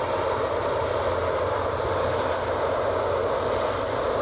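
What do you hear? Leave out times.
Airbus A350's twin Rolls-Royce Trent XWB jet engines running as it rolls along the runway, a steady roar with a faint whine, growing louder as it comes closer.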